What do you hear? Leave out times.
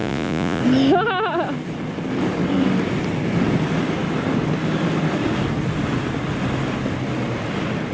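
Fat bike rolling fast down a packed-snow trail: a steady rush of wide tyres on snow and wind buffeting the handlebar camera's microphone.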